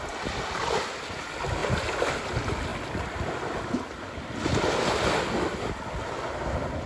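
Small waves washing in over the sand at the foot of a sea wall with the tide in, swelling and fading, with wind buffeting the microphone.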